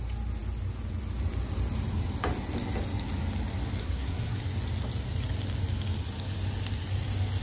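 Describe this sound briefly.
Meat sizzling on a hot iron tawa: a steady crackling hiss over a steady low rumble.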